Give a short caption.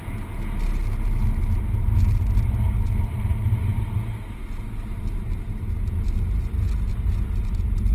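Peugeot 208 GTi's 1.6-litre turbocharged four-cylinder engine running on track under load, heard from inside the cabin as a deep, steady rumble mixed with road noise.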